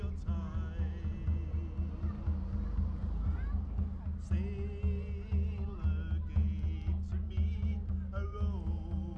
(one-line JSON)
{"title": "Buskers, Tewkesbury, Gloucestershire, UK - Buskers", "date": "2020-05-15 14:18:00", "description": "A singer and a sax player recorded while walking through the narrow shopping precinct in Tewkesbury town centre. 2 x Sennheiser MKH 8020s", "latitude": "52.00", "longitude": "-2.16", "altitude": "18", "timezone": "Europe/London"}